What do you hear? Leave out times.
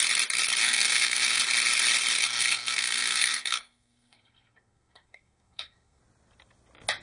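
High-voltage transformer humming.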